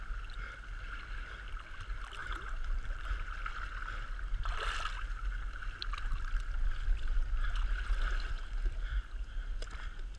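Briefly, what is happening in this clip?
Stream water rushing and gurgling around a camera held half in the water at the surface, with a steady low rumble; it swells and fades as the camera dips and rises.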